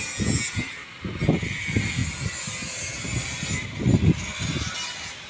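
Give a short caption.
Wind buffeting the phone's microphone in irregular low rumbles, over a steady high hiss of industrial plant machinery.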